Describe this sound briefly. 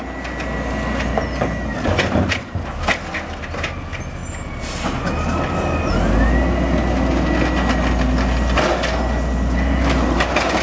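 Automated side-loader garbage truck at work: the diesel engine revs up and down as the hydraulic arm lifts and dumps carts. There are repeated sharp bangs of carts slamming against the hopper, and a hydraulic whine that glides up in pitch and holds, several times.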